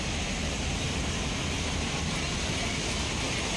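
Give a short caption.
Busy street traffic with buses running close by.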